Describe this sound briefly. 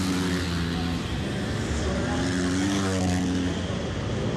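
Several 450cc four-stroke single-cylinder dirt-track race motorcycles lapping inside a large arena, their engines revving up and down through the corners.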